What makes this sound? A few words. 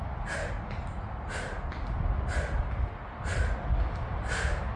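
breathing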